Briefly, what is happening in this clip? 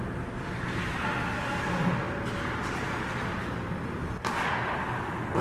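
Ice hockey play in a rink: a steady din of skating and arena noise.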